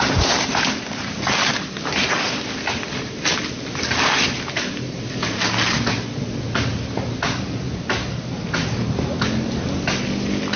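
Footsteps on ground covered in dry leaves and soil, an irregular run of short scuffing steps, about one to two a second.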